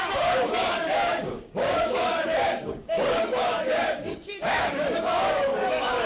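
Loud shouting voices in fervent worship, drawn-out high-pitched phrases broken by three short pauses.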